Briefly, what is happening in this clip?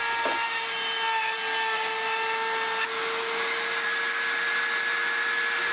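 Router in a router table running at full speed with a steady high whine, cutting grooves along a red cedar test board.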